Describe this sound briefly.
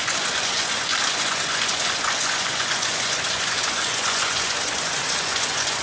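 Heavy rain falling steadily on trees and the ground: a dense, even hiss with many fine drop ticks.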